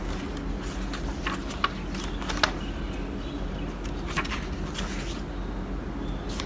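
Paper pages of a hardbound planner being turned and handled, with scattered brief rustles and soft taps.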